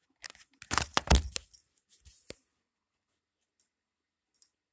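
Handling noise as the phone and notebook are moved: a short burst of clinking and rattling with a low thump about half a second in, then a few faint clicks.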